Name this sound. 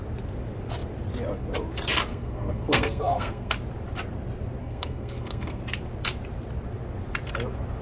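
decal film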